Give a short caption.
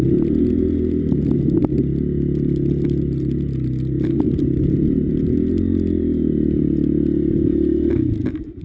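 Honda CRF150F dirt bike's single-cylinder four-stroke engine running and revving up and down under throttle.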